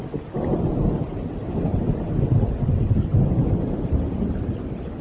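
Thunder: a long low rumble that starts abruptly about half a second in, is strongest in the middle and eases near the end, over a steady storm background.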